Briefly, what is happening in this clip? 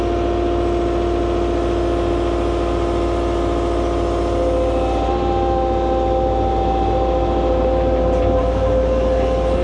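Kato compact track loader's diesel engine running steadily with a constant whine over it, as the loader works its pallet forks among cedar logs.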